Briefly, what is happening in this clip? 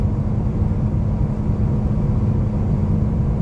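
Steady cabin noise inside an Airbus A350-900 airliner on its descent: a low rumble with a constant hum.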